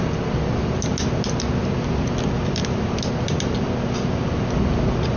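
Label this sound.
hand tool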